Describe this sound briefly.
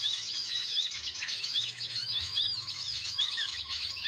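Small birds chirping continuously in a dense high twitter, the lure calls of a bird-trapping recording.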